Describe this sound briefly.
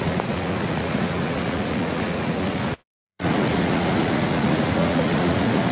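Muddy floodwater of a mountain stream in spate rushing past in a steady, loud wash of noise.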